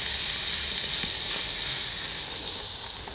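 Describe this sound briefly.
Stuffed, rolled beef matambre laid on a hot gas grill's grate, sizzling as the meat hits the metal.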